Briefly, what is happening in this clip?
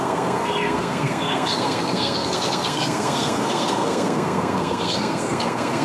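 Small runabout boat's engine idling at low speed as the boat creeps in.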